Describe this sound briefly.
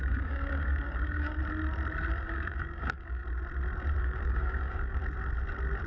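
Bicycle riding on wet pavement, heard from a camera mounted low by the chain: steady wind rumble on the microphone with tyre hiss and a few drivetrain clicks.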